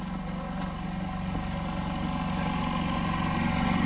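Small portable generator engine running steadily at constant speed, growing gradually louder.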